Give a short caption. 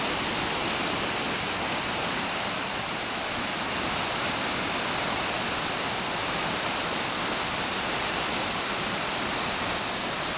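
Waterfall and several smaller cascades pouring into a plunge pool: a steady, even rush of falling water.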